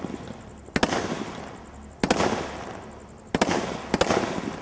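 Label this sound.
firework cake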